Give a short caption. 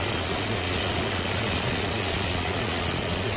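Gas-fired automatic robot wok running.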